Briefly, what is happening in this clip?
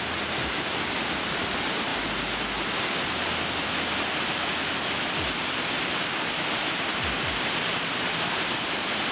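Augrabies Falls on the Orange River: heavy white water thundering over the falls and churning through the gorge, a steady loud rush of water.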